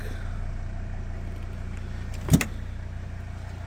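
A steady low hum with a single sharp knock about two and a half seconds in.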